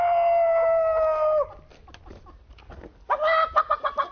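A rooster crowing, its long final note held for nearly two seconds and falling slightly, followed about three seconds later by a burst of short clucking calls.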